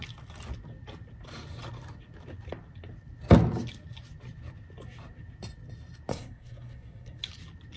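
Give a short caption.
Close-up chewing and crunching of fried food, many small crisp bites and chews.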